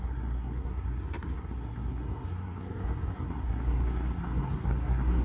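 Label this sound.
truck engine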